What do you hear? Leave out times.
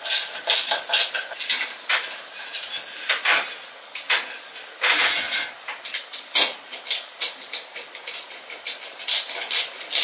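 Hand screwdriver driving wood screws back in to fix a wooden keel to a solid wooden hull.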